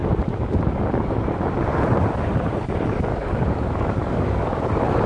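Wind buffeting the microphone over the steady rumble of a car driving along the road.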